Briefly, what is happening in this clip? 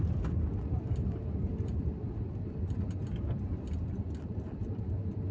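Airliner cabin noise during a landing on a wet runway.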